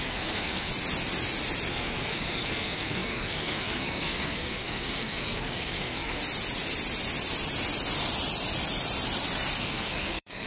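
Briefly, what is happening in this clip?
Davis Falls (Devi's Fall) waterfall.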